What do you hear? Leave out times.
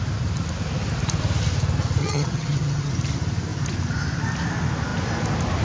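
Outdoor background noise.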